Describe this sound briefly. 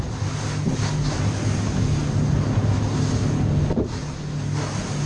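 Cobia 237 center-console boat running at speed through chop: a steady outboard engine drone under the rush of spray and wind buffeting the microphone.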